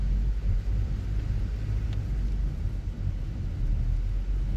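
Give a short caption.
A car driving: a steady low rumble of road and engine noise.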